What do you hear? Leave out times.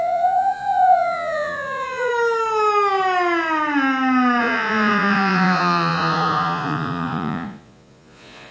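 A woman singing a vocal siren on an 'ng' sound.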